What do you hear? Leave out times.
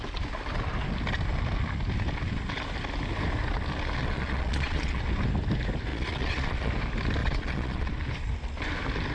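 Wind buffeting the microphone of a camera on a mountain bike riding a dirt trail: a steady, loud low rush with a few faint clicks and rattles scattered through it.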